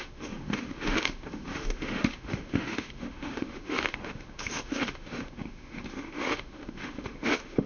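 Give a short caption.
Close-miked biting and chewing of white, powdery-looking ice in the mouth.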